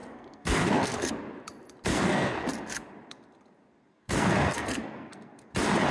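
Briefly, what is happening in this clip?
12-gauge pump-action shotgun firing slugs.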